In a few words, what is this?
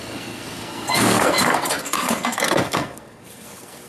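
sewing machine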